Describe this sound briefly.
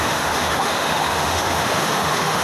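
Steady rushing of flowing river water.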